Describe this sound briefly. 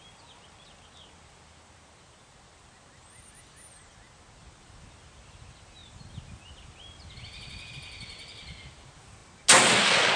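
One shot from a Remington 700 40X bolt-action rifle in .25-06.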